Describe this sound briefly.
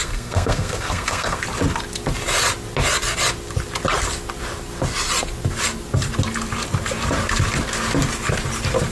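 Wooden spatula stirring a watery liquid-soap mixture in a plastic basin.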